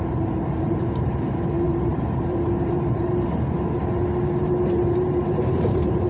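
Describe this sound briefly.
A car driving, heard from inside the cabin: steady tyre and road noise under an engine note that climbs slowly and evenly in pitch as the engine speeds up.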